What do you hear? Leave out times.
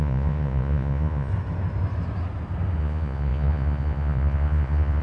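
Diesel locomotive engine running at a distance, a steady low rumble, with a faint thin high tone above it.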